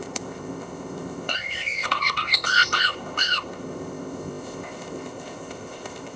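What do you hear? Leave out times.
Gulls calling.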